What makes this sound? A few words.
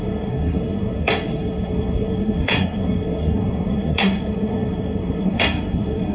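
metronome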